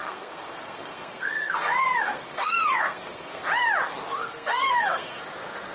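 Newborn kittens mewing: about four thin, high-pitched mews in quick succession, each rising and then falling in pitch, beginning about a second in.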